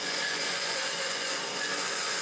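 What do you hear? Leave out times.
Band saw running and cutting through pine boards: a steady rasping of the blade in the wood over the hum of the machine, easing briefly a few times between cuts.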